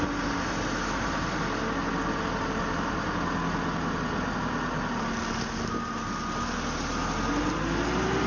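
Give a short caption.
Caterpillar TL943 telehandler's diesel engine running as the machine drives and turns, its pitch rising and falling several times with the throttle.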